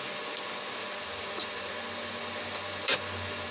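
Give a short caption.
Small fork seal parts (rings, bushings, a circlip) being set down on a workbench.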